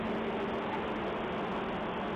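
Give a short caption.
Large fans of a TECO corn grain dryer running.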